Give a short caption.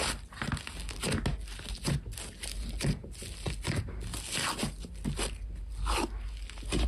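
Thick, creamy butter slime being kneaded, folded and pressed by hands, making a run of sticky crackles, pops and tearing sounds as it stretches and peels apart.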